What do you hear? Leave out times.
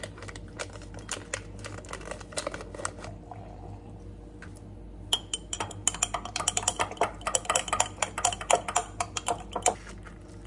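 Kitchen handling sounds on a stone countertop: a glass jar and utensils clinking and knocking while iced coffee is made.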